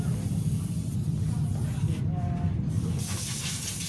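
Compressed air from a blow gun hissing through a scooter carburettor as it is blown clean, with a fainter hiss about a second in and a loud blast from about three seconds in. A steady low hum runs underneath.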